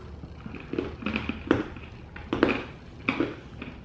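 Granola clusters and an almond being chewed: a string of irregular crisp crunches, a few seconds apart to a few per second.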